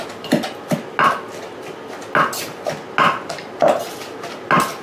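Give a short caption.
Pestle pounding boiled eggplant and canned fish in a mortar.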